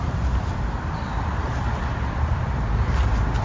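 Wind rumbling on the microphone, with a few faint light clicks in the last second.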